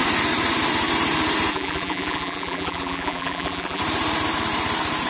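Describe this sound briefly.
Single-cylinder diesel engine of a two-wheel hand tractor converted into a mower, running steadily under load as it cuts through undergrowth.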